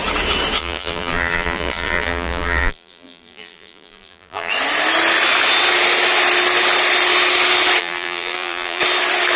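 Light clicks and taps as a measuring spoon tips powder into batter in a glass bowl, then a brief silence. About four seconds in, an electric hand mixer starts and runs steadily, its beaters whisking cheesecake batter.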